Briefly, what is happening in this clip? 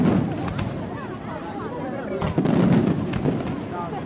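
Aerial fireworks bursting overhead.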